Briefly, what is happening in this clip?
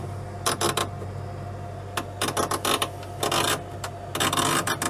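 Defrost timer on a Westinghouse fridge-freezer being turned round with a flat-blade screwdriver to advance it into the defrost cycle.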